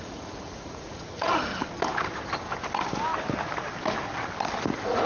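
Tennis ball struck back and forth in a rally: a hushed crowd, then a run of sharp racket hits starting about one and a half seconds in, coming faster near the end, and applause beginning to rise as the point is won.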